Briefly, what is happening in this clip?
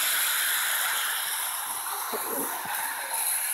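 Lionel O-gauge model train running at speed around the track.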